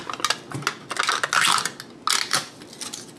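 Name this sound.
spice container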